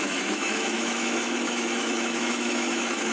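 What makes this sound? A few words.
mixer grinder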